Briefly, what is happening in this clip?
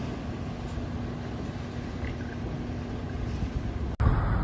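Heavy truck engines running with road noise.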